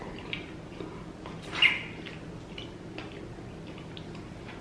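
Mouth sounds of someone eating rotisserie chicken: small wet clicks and lip smacks, with one louder wet mouth noise about one and a half seconds in, over a faint low hum.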